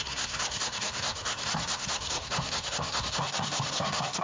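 Raw potato being grated on the fine side of a stainless steel box grater into a metal bowl: a run of quick, even scraping strokes.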